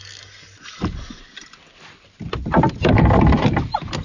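A hooked smallmouth bass splashing and thrashing at the surface as it is brought in beside a canoe. After a faint start and a single knock, a loud run of splashes begins about two and a half seconds in.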